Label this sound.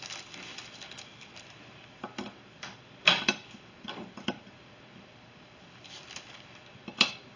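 cookie packet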